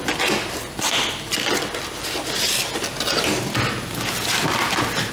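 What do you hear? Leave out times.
Small cardboard boxes being opened by hand: lids and flaps sliding, scraping and rustling, with scattered light knocks and clicks, a few of them sharper.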